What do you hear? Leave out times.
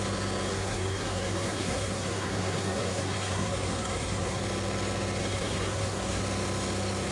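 CAT track tractor's diesel engine running steadily under load, pulling a fertilizer applicator toolbar through the soil: a constant drone that holds one pitch.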